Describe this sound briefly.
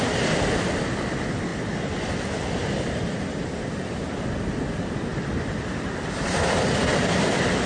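Ocean surf breaking and washing up a sandy beach, with wind buffeting the microphone.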